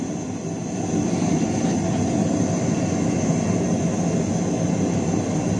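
Gas forge burner running with a steady, loud rushing roar while a knife blade heats inside.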